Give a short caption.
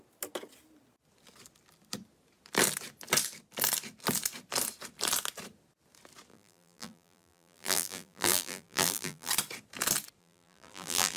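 Slime being squished, pressed and stretched by hand, making dense runs of sticky pops, clicks and crackles with short pauses between them. Several slimes are worked in turn, from a glossy blue one to a clear red one to a pink fluffy one, and the sound changes abruptly at each switch.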